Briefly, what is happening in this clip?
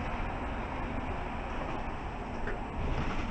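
Mercedes-Benz Citaro G articulated bus driving at about 35 km/h, heard from inside the driver's cab: steady engine and road noise, with occasional knocks and rattles.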